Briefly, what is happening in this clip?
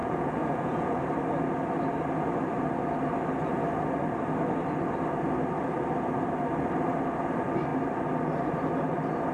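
Steady drone of an Airbus A320 heard from inside the cabin: an even rush of engine and air noise with a few held tones over it, unchanging in level throughout.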